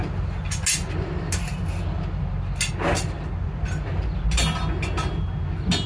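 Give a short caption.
Steel blacksmith's tongs clinking and rattling against each other in the tong rack: scattered sharp metallic clinks.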